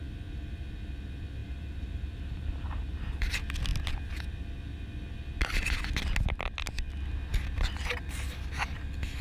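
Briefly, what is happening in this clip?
Airbus A320 cabin noise during the climb after takeoff: a steady low rumble of engines and airflow with faint steady high tones.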